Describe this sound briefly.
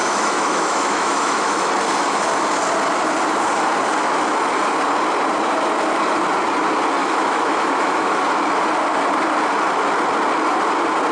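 MTR M-Train electric metro train running at speed through a tunnel, heard from inside the car: a steady, loud roar of wheels on rail.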